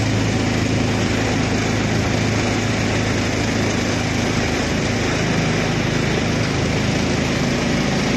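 A small boat's engine running steadily under way, an even, unchanging drone.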